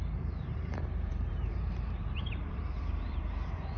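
Steady low rumble of the approaching TasRail diesel locomotive hauling an empty ballast train, with small birds chirping briefly over it.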